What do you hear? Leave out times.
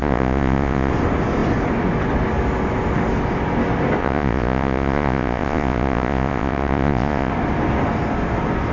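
Onboard running sound of a Kintetsu 2610 series electric train, motor car Mo 2627, travelling between stations: a steady loud rumble of wheels on track, with thin humming tones that come and go.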